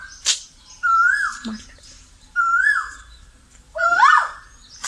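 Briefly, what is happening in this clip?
Asian koel calling.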